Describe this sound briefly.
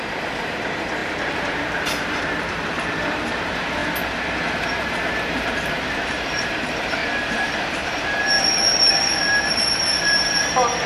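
Transrail Class 56 diesel locomotive pulling away, its engine growing gradually louder.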